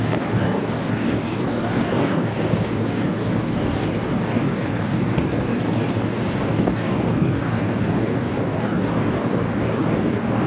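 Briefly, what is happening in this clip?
Steady wind and sea noise on the open bridge of a warship under way: an even, low rushing that holds without change.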